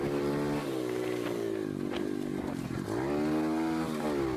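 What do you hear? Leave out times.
Dirt bike engine under way, revving up and down with the throttle.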